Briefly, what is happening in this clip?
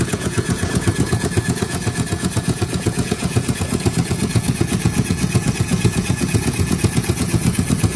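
Lego Technic overhead-cam engine model running.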